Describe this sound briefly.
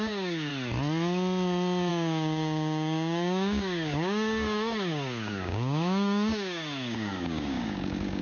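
Two-stroke chainsaw cutting through a fallen tree trunk.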